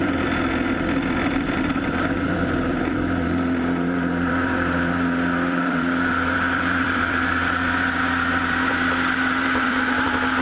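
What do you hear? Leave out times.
American Champion Super Decathlon's four-cylinder Lycoming engine and propeller droning steadily in cruise flight, heard from outside the cabin with airflow noise.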